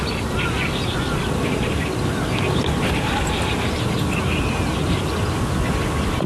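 Outdoor lakeside ambience: a steady low background noise with scattered short bird calls, and one sharp click about three seconds in.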